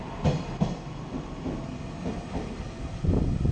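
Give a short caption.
Train running on rails.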